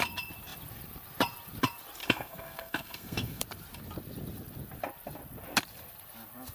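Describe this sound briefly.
Irregular sharp metallic clinks and knocks as a steel bar and stones are packed into the hole around a metal post; a few strikes ring briefly with a metallic tone.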